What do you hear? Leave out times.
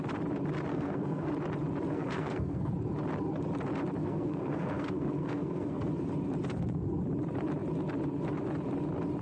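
Wind buffeting the bike-mounted camera's microphone, together with the roar of road-bike tyres on tarmac, at about 30 mph. Short knocks from road bumps come through now and then.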